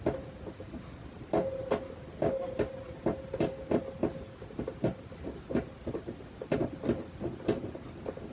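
A small screwdriver turning tight screws in a plastic toy casing: faint, irregular clicks and ticks, some twenty in all, with a faint steady hum underneath.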